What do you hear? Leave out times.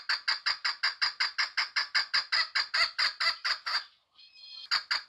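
Female chukar partridge calling: long bouts of rapid, evenly repeated notes, broken by short pauses, with a softer, more broken stretch after the first bout.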